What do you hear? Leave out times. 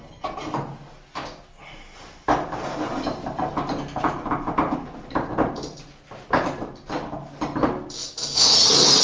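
Manual tile cutter (Walmer MGZ 800) in use.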